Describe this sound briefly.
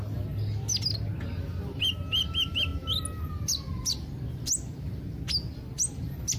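Male Van Hasselt's sunbird (kolibri ninja) singing: a rapid, irregular run of sharp high chirps and short falling notes, broken by quick little trills, over a low steady background hum.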